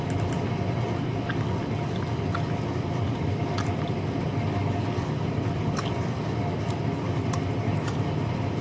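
Steady low background hum with a faint steady whine above it and scattered faint clicks.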